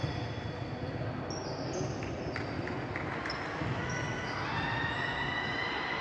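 Basketball bouncing on a sports-hall court, a few separate thuds, with short high squeaks of sneakers on the floor and a steady background of voices in a large hall.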